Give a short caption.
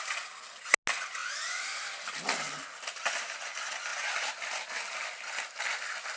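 Toy remote-control car's electric motor whining, its pitch rising and falling as it speeds up and slows, with clicking and scraping from the car on the pavement.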